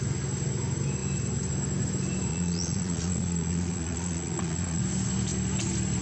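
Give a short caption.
An engine running steadily.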